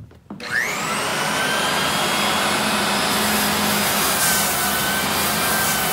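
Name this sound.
floor edger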